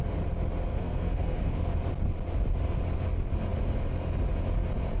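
Motorcycle riding at a steady road speed: a steady low rumble of engine and wind noise.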